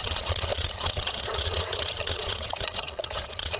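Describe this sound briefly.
Felt carbon 29er mountain bike rolling along a trail, its frame and parts rattling and clicking constantly, over a steady low rumble of wind on the microphone.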